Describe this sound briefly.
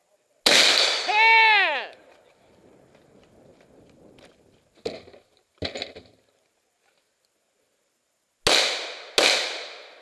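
Shotgun shots in irregular strings, about fifteen loud sharp reports each trailing off in an echo, with two fainter pops after the first.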